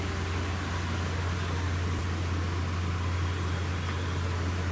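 Steady rushing background noise with a strong, even low hum and no distinct events.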